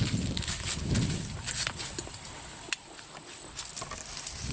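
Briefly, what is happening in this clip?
Steady high-pitched chirping of grasshoppers, under irregular rustling and footsteps of a child moving through long grass.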